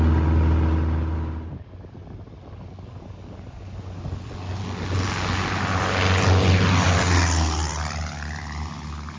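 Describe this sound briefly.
Zenith Zodiac 601 light sport airplane's single propeller engine at takeoff power, a loud steady drone heard from inside the open-canopy cockpit on the takeoff roll.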